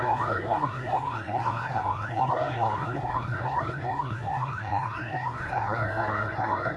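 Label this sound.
siren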